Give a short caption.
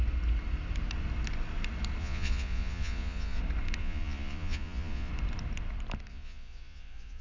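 Honda TMX 125 motorcycle running along at road speed, its engine note under heavy wind rumble on the handlebar-mounted camera, with scattered sharp ticks.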